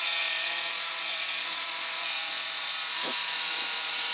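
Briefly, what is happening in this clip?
Handheld jigsaw running steadily, trimming a blade's-thickness sliver off the edge of a 1x8 pine board.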